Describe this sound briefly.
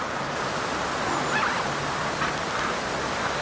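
Outdoor woodland ambience: a steady rushing hiss.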